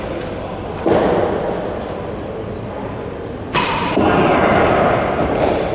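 Real tennis ball struck and bouncing in an enclosed, echoing court: a knock about a second in, then the louder crack of the serve being hit about four seconds in, each ringing on in a long echo.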